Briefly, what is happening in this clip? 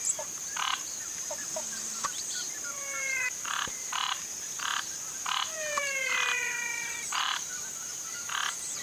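Night frog chorus.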